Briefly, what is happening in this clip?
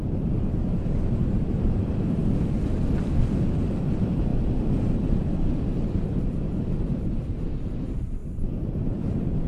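Wind rushing over a camera microphone in paraglider flight, a heavy steady buffeting.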